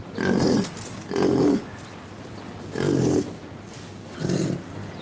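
An animal calling: five short, low calls about a second apart. The sound cuts off suddenly near the end.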